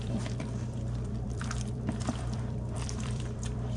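A spatula stirring mayonnaise-dressed bow-tie pasta salad in a glass bowl: soft wet stirring with a few faint clicks of the spatula against the glass.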